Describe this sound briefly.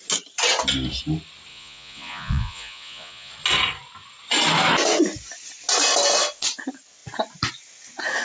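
A metal spoon knocking and scraping against a metal kadai while stirring masala, with water poured into the pan. It comes as a string of short, irregular clanks.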